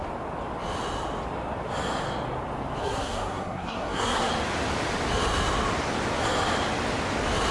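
A person's fast, heavy breathing, one breath about every second, with a low background hiss. The breaths grow louder from about halfway through.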